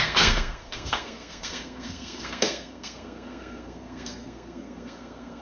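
A door being opened, with a loud clatter of clicks and knocks, followed by a few lighter knocks and bumps over the next two seconds.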